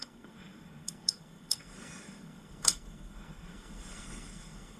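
A few faint, sharp clicks of a hex key working the screws on a 3D printer's base as they are snugged up, about five spread over the first three seconds, the loudest just before three seconds in.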